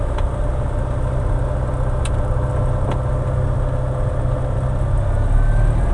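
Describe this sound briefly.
Light aircraft's engine running steadily at low power, heard from inside the cockpit as a low drone during the landing rollout on the runway.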